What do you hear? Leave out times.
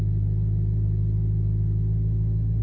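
2015 Audi RS5's 4.2-litre V8 idling through JHM race headers, non-resonated downpipes and a 2.75-inch catback with the exhaust valves open, settled after a cold start.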